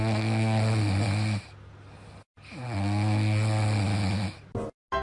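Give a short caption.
French bulldog puppy snoring in its sleep.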